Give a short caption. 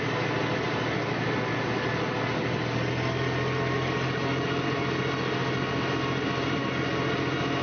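John Deere 5405 tractor's three-cylinder diesel engine running under way, heard from the driver's seat.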